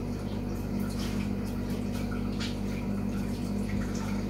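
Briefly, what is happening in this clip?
Steady low electrical hum of room tone, with faint scattered clicks.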